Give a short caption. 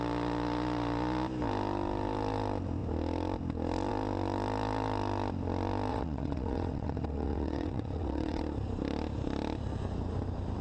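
Off-road bike's engine running hard under way, its pitch rising and falling again and again as it is revved up and eased off.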